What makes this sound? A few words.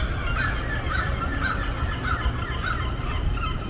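bird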